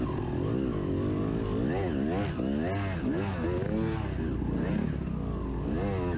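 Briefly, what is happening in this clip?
Yamaha YZ250 two-stroke dirt bike engine revving up and down over and over as it is ridden hard, heard from on the bike.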